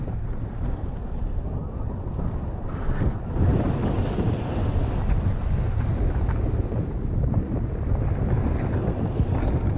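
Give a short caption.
Wind buffeting the microphone of a body-worn camera during a fast downhill ski run, over the steady hiss and scrape of skis sliding on groomed snow.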